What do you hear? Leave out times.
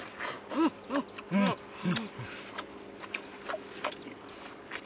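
Insects chirring steadily at a high pitch behind people eating honeycomb.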